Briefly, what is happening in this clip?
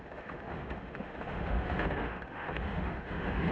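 RC model plane's wheels rolling and bumping over grass with its motor stopped, scattered knocks over a low rumble, with wind on the microphone. It grows louder as the plane rolls closer.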